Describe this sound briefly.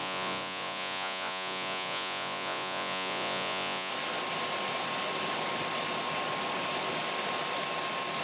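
Fire engine pumps running at pressure while hose and deck-gun water streams spray, a loud, steady rushing noise.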